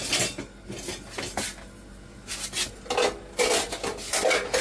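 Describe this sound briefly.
Off-and-on kitchen clatter: knocks and clinks of dishes, utensils and cupboard doors.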